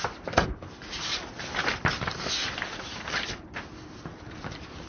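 Paper picture book being handled and opened: the cover and pages rustle and flap in irregular strokes, a few of them sharper and louder.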